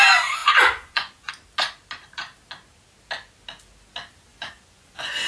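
A run of short, sharp clicks, about three a second, growing fainter, followed near the end by a brief breathy rush of noise.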